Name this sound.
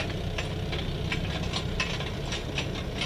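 vehicle engine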